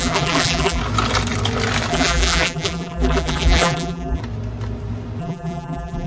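Plastic pepperoni packet crinkling and crackling as it is torn open by hand, ending in one sharp snap about three and a half seconds in. After that come quieter handling sounds over a steady low hum.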